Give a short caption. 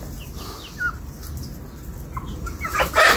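A flock of young chickens and a rooster clucking.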